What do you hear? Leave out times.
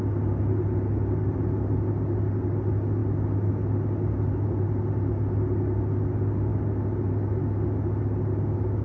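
Jet airliner cabin noise in cruise flight: a steady low drone of engines and airflow heard through the fuselage, with no change.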